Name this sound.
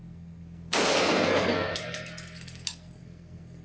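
gunshot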